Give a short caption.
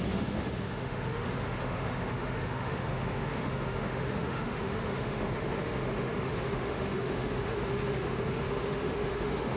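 Combine harvester running steadily at work: a continuous engine drone mixed with the whir and rattle of its threshing and cutting machinery.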